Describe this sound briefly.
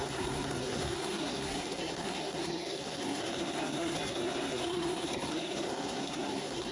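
Electric hand mixer switching on and running steadily, its twin wire beaters whisking egg yolks and sugar in a glass bowl.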